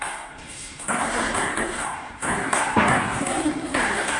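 Table tennis ball clicking: a few sharp, separate hits spread over several seconds, each with a short echo behind it.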